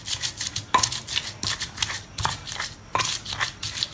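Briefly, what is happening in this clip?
A silicone spatula scrapes and taps in a frying pan as a thin egg sheet is turned, with a few separate knocks.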